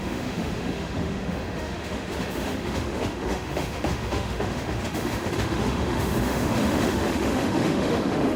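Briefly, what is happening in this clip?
Freight cars (covered hoppers and gondolas) rolling past at close range, the steel wheels clicking over the rail joints.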